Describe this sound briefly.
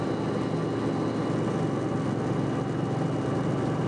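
Light helicopter's piston engine and main rotor running steadily, heard from inside the cabin as a constant loud drone with several steady tones.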